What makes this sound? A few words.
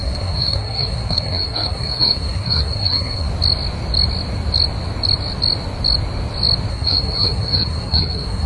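insect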